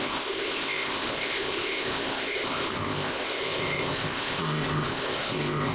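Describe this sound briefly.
Cordless jigsaw cutting wood, running continuously at speed.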